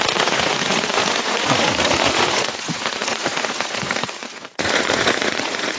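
Hail falling, a dense pattering of hailstones clicking on a wooden boardwalk. It cuts out suddenly for a moment about four and a half seconds in, then resumes.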